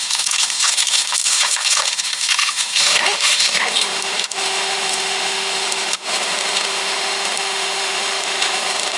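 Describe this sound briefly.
Inside a Volkswagen MKII Jetta rally car pulled up on a gravel road.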